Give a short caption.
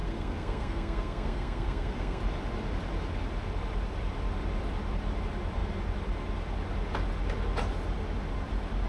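Semi-truck's diesel engine running with a steady low rumble.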